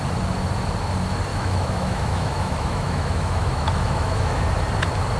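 A steady low rumble under a thin, high, unbroken insect trill held on one pitch, with a couple of faint clicks.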